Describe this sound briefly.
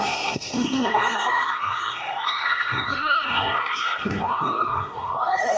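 A basketball bouncing on a concrete court amid shouting and voices of players and onlookers.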